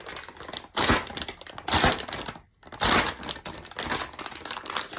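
Clear plastic piping bag filled with lightweight spackle crinkling as it is shaken and handled to settle the filling toward the tip, with three louder crackles about a second apart.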